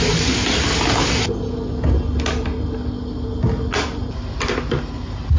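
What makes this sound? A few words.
strawberries in strainer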